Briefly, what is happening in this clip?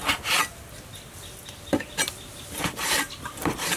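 Cleaver slicing raw meat on a wooden cutting board.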